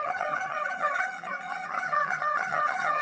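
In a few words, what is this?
goose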